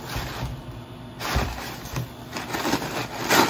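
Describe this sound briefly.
Akita puppy chewing and tearing at a corrugated cardboard box.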